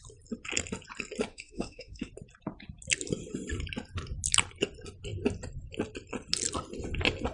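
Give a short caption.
Close-miked chewing of fried mushrooms, a faint string of irregular mouth clicks and smacks.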